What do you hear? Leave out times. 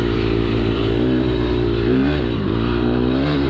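A 2006 Honda CRF250R four-stroke single-cylinder dirt bike ridden hard around a motocross track, heard from on the bike. Its engine revs rise and fall repeatedly as the throttle is worked through the gears and corners.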